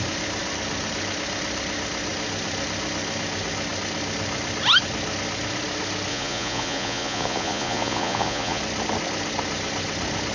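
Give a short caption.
Steady engine idling sound with a constant hum.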